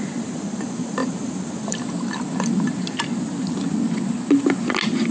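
Hongcho blueberry drinking vinegar poured from a bottle over ice cubes in a glass, a soft liquid pour with faint ticks of ice. About four and a half seconds in come two sharp knocks, the second the loudest.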